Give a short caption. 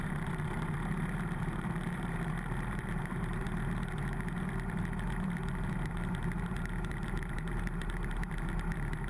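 Harley-Davidson V-twin motorcycle engine running steadily at cruising speed on an open road, loud and even throughout.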